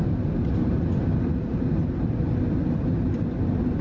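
Steady low roar of an Airbus A380 in flight, engine and airflow noise heard inside the passenger cabin.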